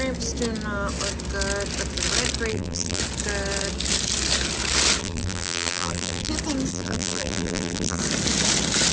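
Plastic grape bags crinkling as they are picked up and squeezed, loudest about four and a half to five and a half seconds in, over untranscribed voices early on and a steady low hum.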